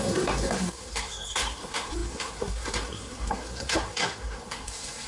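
Sliced onions sizzling in oil in an aluminium pot, stirred with a wooden spoon that scrapes and knocks against the pot. The knocks come as irregular sharp clicks, the loudest two close together about three and a half seconds in.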